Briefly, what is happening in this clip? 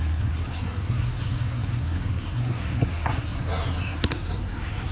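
Mouflon ram feeding on acorns on the ground: faint scattered crunching and clicking of the nuts.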